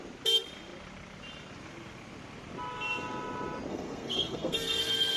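Vehicle horns of several pitches honking in stopped traffic, over the noise of idling traffic. A short loud honk comes about half a second in, a second horn sounds for about a second midway, and a long, loudest blast starts near the end.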